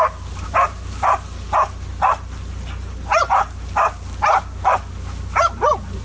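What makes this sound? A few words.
dog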